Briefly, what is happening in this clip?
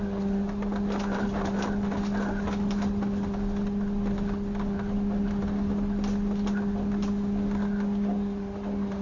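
Trolleybus riding along, heard from inside: a strong electric hum holds one pitch throughout over steady road rumble.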